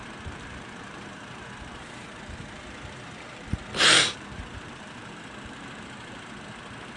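A short, loud breath noise close to the microphone about three and a half seconds in, just after a faint click, over a steady low hiss.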